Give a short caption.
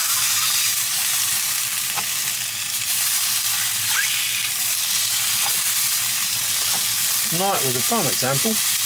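Chicken sizzling in a non-stick frying pan on a portable gas stove: a steady high frying hiss.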